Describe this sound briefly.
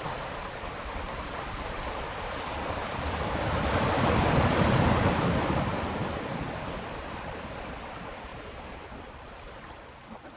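Ocean waves breaking and washing on a shore: a rushing sound that swells and ebbs in slow surges.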